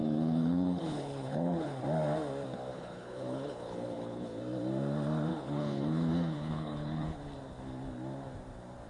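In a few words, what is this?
dirt bike engine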